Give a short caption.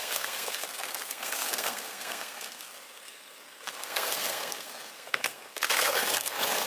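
Dry leaves rustling and crunching as they are handled, in uneven bursts.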